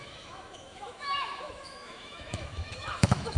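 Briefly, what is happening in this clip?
Volleyball being struck in an indoor sports hall.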